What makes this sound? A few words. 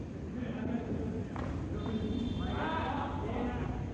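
cricket bat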